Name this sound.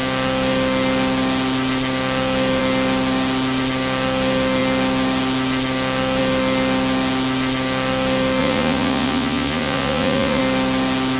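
hum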